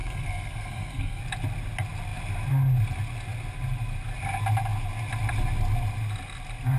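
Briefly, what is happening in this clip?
Creek water rushing and splashing around a camera mounted low on the side of a Jeep Scrambler as it crawls through the creek, over a steady low rumble from the Jeep.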